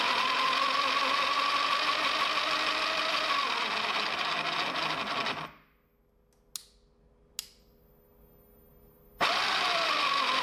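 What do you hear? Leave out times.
A 775 DC motor driving a 3D-printed gearbox with herringbone gears, freshly greased, run in three spells on a speed controller.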